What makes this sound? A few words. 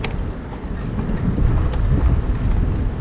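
wind noise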